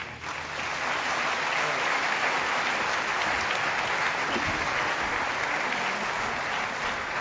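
Audience applauding steadily, starting about half a second in as the concert band's final chord dies away.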